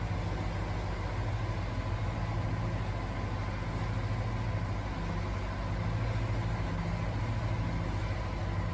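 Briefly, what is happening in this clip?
A narrowboat's diesel engine running steadily at cruising speed, a low, evenly pulsing hum.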